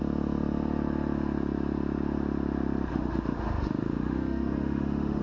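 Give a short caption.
1986 Honda 125cc dirt bike engine running steadily.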